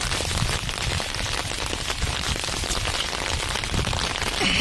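Rain pattering steadily on floodwater, a dense crackle of small drops, with a brief louder rush near the end.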